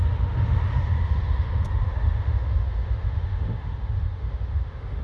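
Distant jet airliner's engines, a steady deep rumble that slowly fades, with a faint whine dying away in the first couple of seconds.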